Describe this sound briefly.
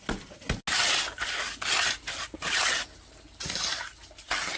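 A hand trowel working wet concrete: repeated scraping strokes as the cement is spread and smoothed.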